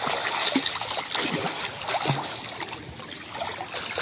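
Floodwater splashing and sloshing as a person moves through it, in irregular strokes over a steady wash of water.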